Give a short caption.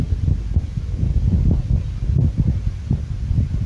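Muffled low rumble with irregular taps and thuds heard inside a car moving through a flooded street in heavy rain: engine and water under the car, with rain striking the car body.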